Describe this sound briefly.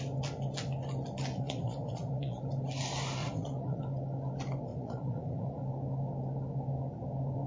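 Dry cornstarch being eaten straight from its cardboard box.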